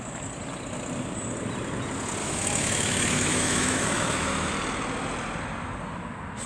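A passing vehicle: a rush of noise that swells over a few seconds and fades away again, with a short click near the end.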